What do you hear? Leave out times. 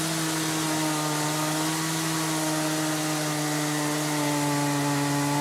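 A McCulloch 335 two-stroke chainsaw running at full throttle as it cuts through a log.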